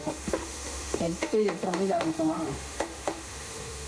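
Biryani masala sizzling and frying in a pan while a spatula stirs it, clicking and scraping against the pan several times. A voice is heard briefly in the middle.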